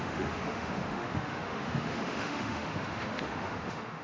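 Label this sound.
traffic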